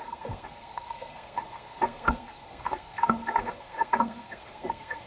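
An irregular series of short, squeaky chirps over a steady hiss of floodwater and rain, with a few soft low thumps.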